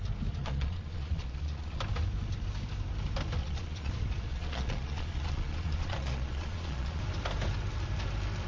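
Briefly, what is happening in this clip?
Renault 651-2 tractor's diesel engine running steadily under load, pulling a New Holland 68 small square baler.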